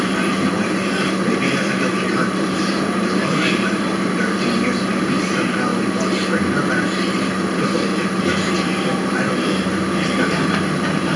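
Exercise machine being pedalled steadily: a low steady running noise with faint, irregular squeaks from its moving parts, over a constant electrical hum.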